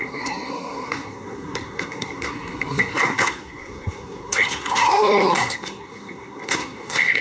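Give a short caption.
Plastic toys and a steel tumbler clicking and clattering in a plastic basket as a toddler rummages through them, in irregular knocks.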